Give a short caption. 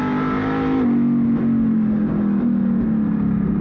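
Street stock race car's V8 engine at racing speed, heard from inside the cockpit: revs climb down each straight.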